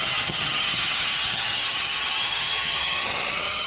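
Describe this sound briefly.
Angle grinder with a thin cutting disc cutting through steel plate: a loud, steady high whine and grinding hiss whose pitch wavers slightly under load.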